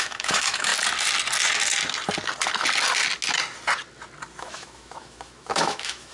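Loose plastic Lego pieces clattering and tumbling onto a Lego baseplate and a pile of parts, a dense run of small clicks that thins out after about four seconds, with one louder click near the end.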